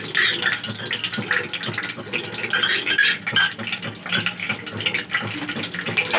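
A metal spoon clinking and scraping against a steel cup and a frying pan, a few sharp knocks among them, over a steady hiss of ghee heating in the pan.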